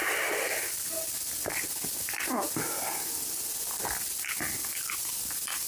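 A person eating rice and curry by hand, heard faintly. There is a drawn breath just under a second long near the start, then scattered clicks and smacks of chewing and of fingers working the rice on a steel plate.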